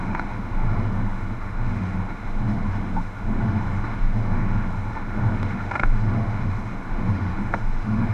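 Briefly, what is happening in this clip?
Sprint kayaks being paddled: water rushing and churning against the hulls close to the water surface, with the rhythmic splash of paddle blades. A few sharper splashes stand out.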